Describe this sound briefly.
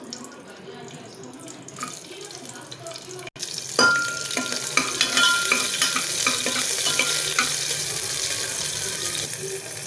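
Mustard seeds and chopped shallots frying in hot oil in an aluminium pressure cooker.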